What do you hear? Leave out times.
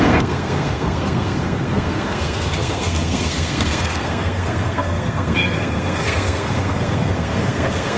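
Tram running past at close range: a steady, loud rumble of steel wheels on the rails.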